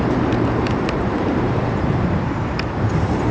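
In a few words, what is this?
traffic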